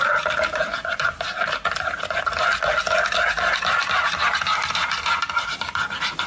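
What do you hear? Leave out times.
Coffee being stirred briskly in a ceramic mug: a utensil scraping and clinking round the inside of the mug, with a steady ringing from the mug.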